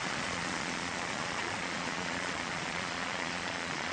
ERM fieldwork -mine water basin
water basin pumped from an oil shale mine 70+ meters below